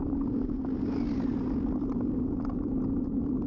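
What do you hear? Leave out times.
Steady droning wind and road noise on a bicycle-mounted camera during a ride.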